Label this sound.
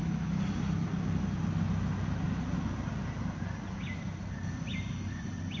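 outdoor ambience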